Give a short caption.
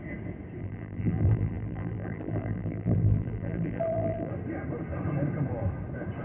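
Road and engine rumble inside a moving car, swelling a few times over bumps, with the car radio's talk station playing low underneath.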